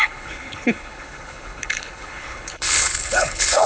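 A squirrel dog barking a few times near the end over a rustling noise, baying at a squirrel it has treed.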